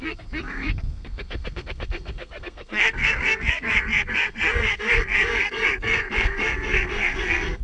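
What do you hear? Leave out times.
A large flock of wild waterfowl calling in flight: many birds calling at once in a dense, overlapping chorus, broken a few times by sudden short gaps.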